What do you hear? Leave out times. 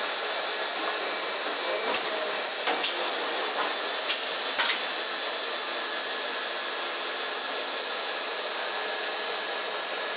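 Extrusion blow moulding machine running while it extrudes plastic parisons: a steady mechanical whine with a continuous high tone.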